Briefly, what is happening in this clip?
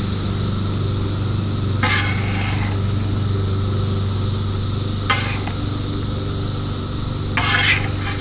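A metal spatula scraping and clinking across a Blackstone's steel griddle top in about seven short strokes as wings are scooped up onto a plate. A steady high drone of cicadas runs underneath.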